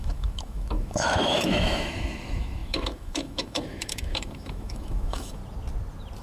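Ratchet wrench clicking in short irregular runs while tightening an alternator mounting bolt. A louder brief rustling noise comes about a second in.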